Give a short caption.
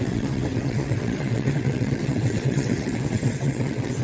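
A 3TE10UK three-section diesel locomotive passes close by under power.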